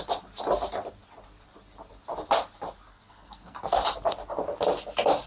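Puppy playing, chasing a thrown toy across a laminate floor: several short, irregular bursts of scrabbling noise, the loudest about five seconds in.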